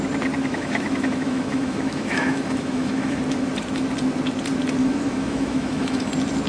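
Hedgehog chewing a piece of croissant: quick runs of small clicks and smacks over a steady low hum.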